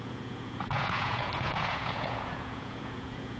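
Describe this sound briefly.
Aerial fireworks bursting.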